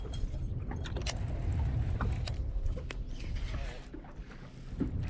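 Wind rumbling on the microphone, with scattered sharp clicks and ticks from handling a baitcasting reel and a metal spoon lure. The rumble eases about two thirds of the way through.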